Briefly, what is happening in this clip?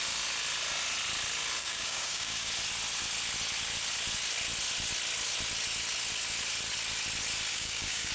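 Makita 18V cordless 3/8-inch impact wrench hammering steadily on its highest speed setting as it drives a long screw into a wooden log.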